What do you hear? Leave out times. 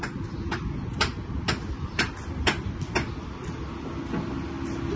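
Hammer tapping on the building site.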